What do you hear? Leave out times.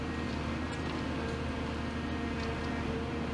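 Cat 336F excavator's C9.3 diesel engine running steadily at close range, with a steady mid-pitched whine over the rumble. A few faint sharp clicks are heard now and then.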